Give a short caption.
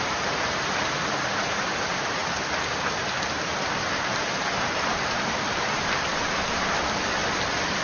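Steady rain falling: an even hiss with scattered single drop impacts.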